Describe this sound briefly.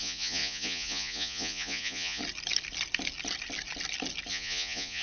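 A spoon stirring borax powder into water in a plastic cup, a continuous rapid scraping and swishing as the borax is dissolved.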